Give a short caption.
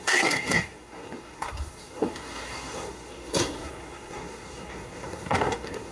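Kitchen clatter: a string of separate knocks and clinks of dishes, pots and utensils being handled.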